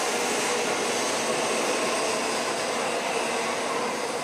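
Shinkansen bullet train running along the platform, a steady rushing and whirring that eases off slightly near the end.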